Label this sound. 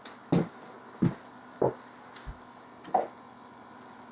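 footsteps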